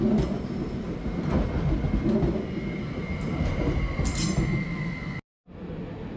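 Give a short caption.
A train passing through the station.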